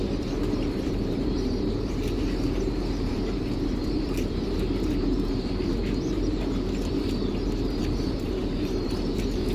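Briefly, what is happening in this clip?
Many domestic pigeons cooing together in a pigeon house, a dense, steady chorus, with scattered sharp clicks and some wing flapping.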